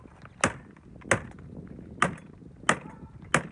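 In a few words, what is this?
bricks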